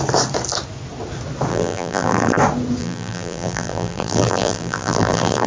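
Thin clear plastic balloon crinkling and rustling in the hands as its neck is worked onto a hand air pump's nozzle. The sound comes as scattered short rustles and clicks, with a louder crinkle about two seconds in and a run of them near the end.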